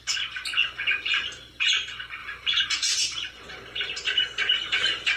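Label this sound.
budgie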